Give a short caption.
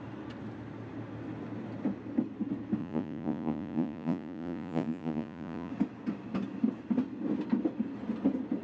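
JNR-era KiHa 47 diesel railcar running, heard from the gangway between cars: the diesel engine pulls as the train gathers speed, growing steadily louder.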